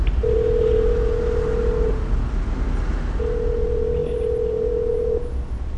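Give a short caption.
Telephone ringback tone heard through a mobile phone's earpiece.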